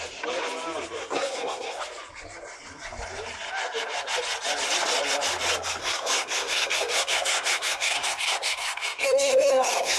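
Rapid, even rasping strokes, about six a second, getting louder from about three and a half seconds in.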